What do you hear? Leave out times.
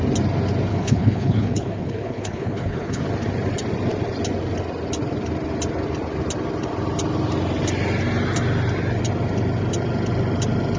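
Car engine and road noise heard from inside the cabin, driving at low speed, steady throughout.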